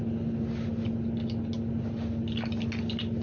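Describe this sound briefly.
Large plastic toy building blocks clicking and clattering as a toddler picks them up and knocks them together, a scattering of sharp clicks.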